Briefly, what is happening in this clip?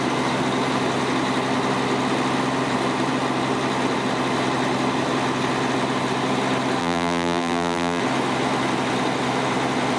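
1995 Ford L9000 cement truck's diesel engine idling steadily.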